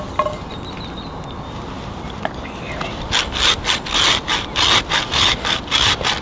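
Truffle being grated on a fine rasp grater: quick scraping strokes, about three to four a second, starting about two and a half seconds in. A few light clinks come before the grating.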